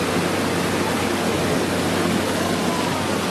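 Water pouring and splashing from a themed stone fountain statue in a steady rush, with a low steady hum underneath.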